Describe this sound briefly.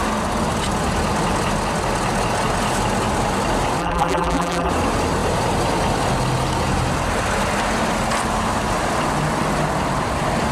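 Steady road traffic noise from passing vehicles.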